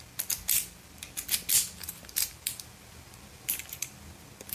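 Metal lock pick and tension tool working in a brass pin-tumbler lock cylinder as it is picked: a scatter of faint, short clicks and scrapes as the pick lifts and sets the pins.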